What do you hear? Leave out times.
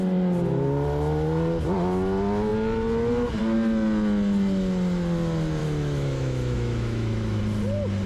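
Motorcycle engine heard from on the bike while riding: it holds a steady note.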